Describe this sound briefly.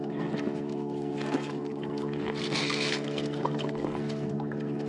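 A boat motor running with a steady, unchanging hum.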